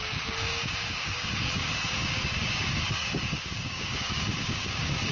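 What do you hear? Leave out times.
Angle grinder running through a dimmer-type speed controller.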